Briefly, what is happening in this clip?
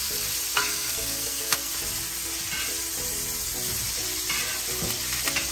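Ribeye steak sizzling in hot beef fat in a Le Creuset pan, a steady frying hiss, as the fat is spooned over the meat, with a few sharp clicks of the spoon against the pan.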